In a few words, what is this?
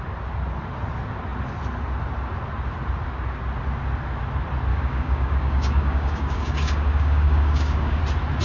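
rumble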